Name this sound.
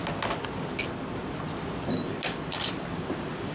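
applause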